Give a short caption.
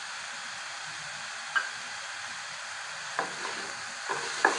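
Chopped vegetables sizzling in oil in a steel pan, stirred with a wooden spatula.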